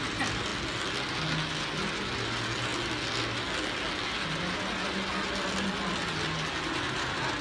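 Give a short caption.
A coin rolling round and round a spiral coin funnel (vortex wishing well), making a steady rolling whir as it circles down towards the centre hole.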